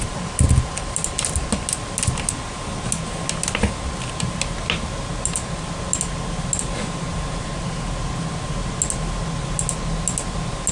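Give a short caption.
Irregular clicking of a computer keyboard and mouse, single clicks and short runs scattered throughout, over a faint steady hum with a thin high tone.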